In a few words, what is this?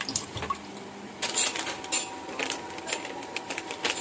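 water tap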